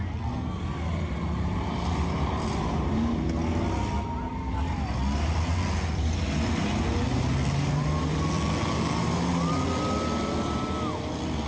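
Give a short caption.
A field of old street cars, pickups and SUVs racing on a dirt oval, many engines running at once. Their notes rise and fall as the drivers rev, lift and pass, over a steady low rumble.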